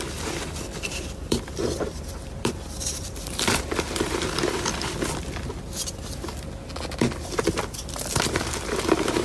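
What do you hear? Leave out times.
Dried gym chalk reforms being snapped and crumbled by hand into loose chalk powder. Sharp cracks come at irregular moments as pieces break, with crunchy, powdery crumbling and rustling between them.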